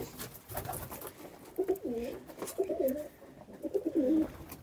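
Domestic pigeons cooing: three drawn-out, wavering coos in the middle, with a few sharp taps at the start.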